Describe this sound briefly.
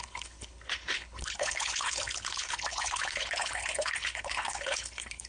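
Water splashing and dripping in a sink of soapy water as a waterlogged Lego boat is handled and lifted out.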